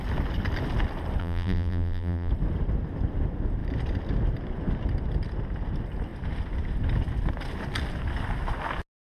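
Heavy wind buffeting on a GoPro's microphone during a fast mountain-bike descent, with knocks and rattles from the bike rolling over rough grass and dirt. The sound cuts off abruptly near the end.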